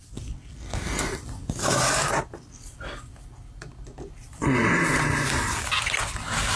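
Plastic cello-wrapped trading card packs rustling and crinkling as gloved hands handle and straighten the stacks, in short soft bursts. A brief low voice sound comes about four and a half seconds in, and a single sharp tap near the end.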